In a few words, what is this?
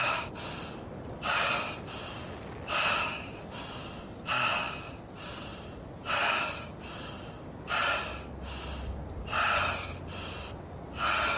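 breathing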